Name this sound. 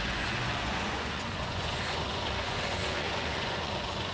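vehicle engine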